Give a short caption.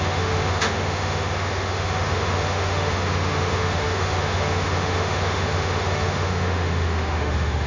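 Portable band sawmill's engine running steadily, its note shifting a few times as the sawhead is made ready for a cut.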